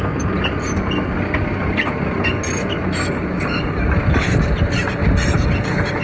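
Mini crawler bulldozer working: its diesel engine runs steadily under a continuous clatter of clinks and squeaks from the steel tracks.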